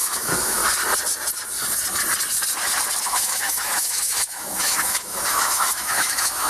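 A jet of blown air hissing steadily as loose leaves and dirt are blown out of the engine bay around the intake manifold, with a couple of brief breaks about four and a half seconds in.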